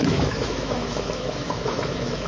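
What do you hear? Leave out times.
Thick tomato stew simmering in a saucepan: scattered pops and clicks over a low steady hiss, with a denser run of louder knocks late on.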